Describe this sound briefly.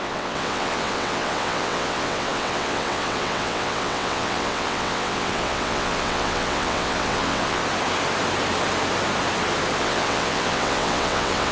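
Steady rush of water in a rock tunnel, with spring water streaming down from the roof and running over the floor.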